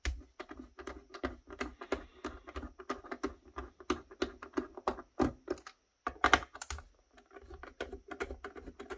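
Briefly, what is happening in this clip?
T8 Torx screwdriver backing coarse-threaded screws out of an Apple AirPort Extreme's plastic base.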